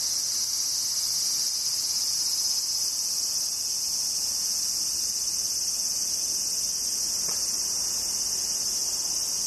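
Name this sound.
cicadas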